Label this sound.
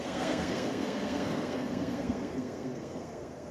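locomotive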